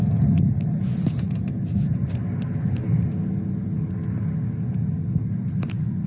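Steady low rumble of a road vehicle, with a few faint clicks scattered through it.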